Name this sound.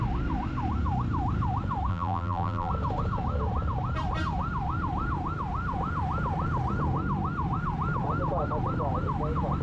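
siren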